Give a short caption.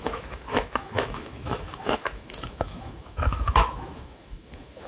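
Wet chalk coated in gray clay paste being bitten and chewed: a steady run of gritty crunches.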